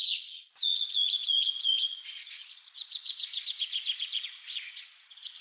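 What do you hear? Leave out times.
Birds chirping and trilling continuously, with repeated short falling trills.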